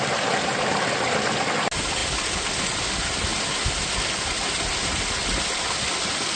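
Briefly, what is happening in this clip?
Mountain stream running and splashing over rocks under melting ice and icicles, a steady rush of water.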